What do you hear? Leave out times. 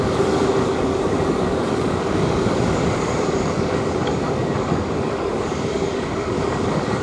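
Airbus A321's twin turbofan jet engines running at low taxi power: a steady rumble with a whining tone through it.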